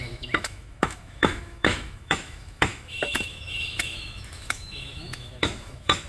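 Heavy butcher's chopping knife striking beef on a wooden log chopping block: a run of sharp chops about every half second, a pause of a couple of seconds midway, then a few more chops.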